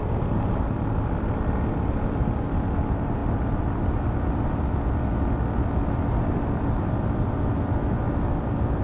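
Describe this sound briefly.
Hero Xtreme 125R motorcycle riding at a steady speed, heard from the rider's seat: the small single-cylinder engine's even running under a steady rush of wind on the microphone.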